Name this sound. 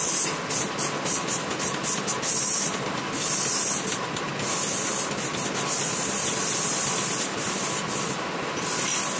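hiss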